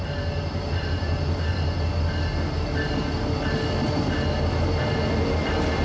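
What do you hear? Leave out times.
Diesel freight locomotive approaching, its engine rumble growing louder.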